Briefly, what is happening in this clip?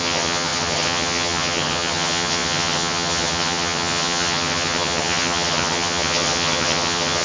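Steady rain: an even hiss with faint ticks of single drops.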